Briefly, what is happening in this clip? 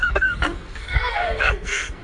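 A group of men laughing hard, with several sharp smacks through it.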